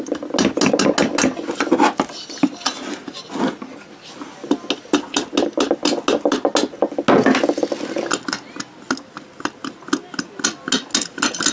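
Quick light metallic clicks and knocks as a stuck 65 cc Airsal cylinder is rocked by hand and tapped with a rubber mallet to work it off its studs, with a louder knock about seven seconds in.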